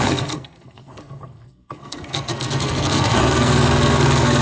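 Electric sewing machine stitching a seam through strips of fabric, running fast, stopping about half a second in, then starting again and speeding up to a steady rapid stitching.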